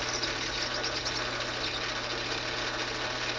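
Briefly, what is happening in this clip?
Metal lathe running with a twist drill boring into a brass workpiece, a steady motor hum under the cutting noise.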